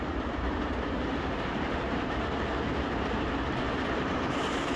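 Steady rain falling on a small greenhouse's roof and panes, an even hiss over a low rumble that grows a little louder and brighter near the end.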